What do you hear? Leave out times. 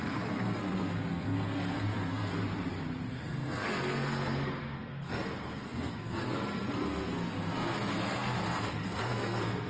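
Monster truck engine revving in repeated bursts as the truck runs over the dirt course.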